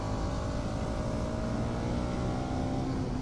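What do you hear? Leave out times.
Bajaj Pulsar NS200's single-cylinder engine pulling under acceleration, heard from the rider's seat over low wind rumble.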